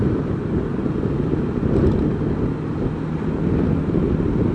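Honda Dio scooter on the move: a steady low rumble of wind buffeting the mounted camera's microphone, mixed with engine and road noise.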